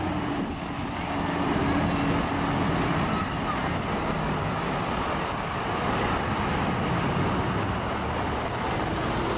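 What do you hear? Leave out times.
Road traffic noise from vehicles passing close by, with engines running and tyres on the road.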